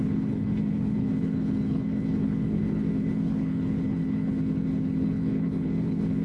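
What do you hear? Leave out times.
Cabin noise of a Boeing 767-300 in the climb after takeoff: the turbofan engines' steady drone, a strong low hum with a thin, steady high whine above it, heard from a seat beside the engine.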